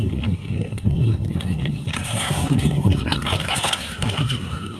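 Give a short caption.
Water dripping and splashing off a wet fishing net as it is pulled in by hand, with scattered small spatters over a low steady rumble.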